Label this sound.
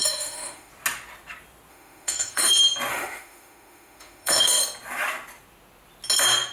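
glass jar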